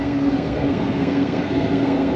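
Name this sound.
passenger train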